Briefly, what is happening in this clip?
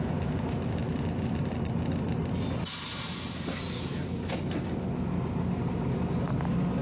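A MAZ-203 city bus's engine runs steadily with cabin rumble.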